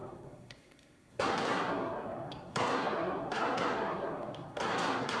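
Pistol shots fired at uneven intervals, about five in all, each sharp report trailing off in a long echo under the stone vault of the range.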